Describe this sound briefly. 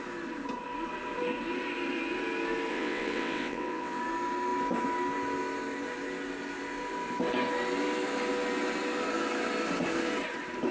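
Small electric drive motors of an Arduino-controlled line-following robot whining as it drives and steers along the tape line, pitch rising and falling as it speeds up, slows and turns. A steady high-pitched whine runs underneath, and there are several sharp clicks along the way.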